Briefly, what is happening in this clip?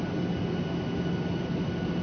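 Steady cabin noise inside a Boeing 737-800 in flight: the CFM56-7B jet engines and the airflow past the fuselage make an even, unchanging rush with a low drone and a faint high whine.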